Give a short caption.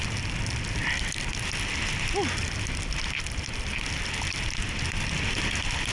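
Snowboard sliding through fresh powder: a steady crackling hiss of snow under the board, with wind rumbling on the microphone.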